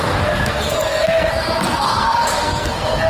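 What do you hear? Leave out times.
Indoor basketball game: a basketball bouncing on a hardwood court with players' footsteps, under shouting voices of players and spectators that echo around the gym hall.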